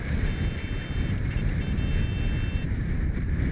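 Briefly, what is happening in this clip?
Wind rushing over an action camera's built-in microphone, over the running engine of a Yamaha motorcycle being ridden through city traffic.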